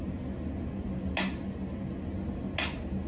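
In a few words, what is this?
metronome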